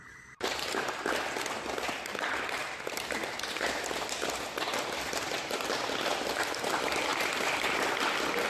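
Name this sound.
applause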